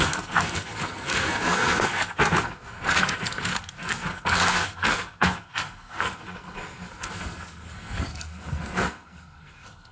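Clear plastic packaging bag crinkling and rustling as hands handle it and pull out a folded shirt, with many sharp crackles. It dies away to faint near the end.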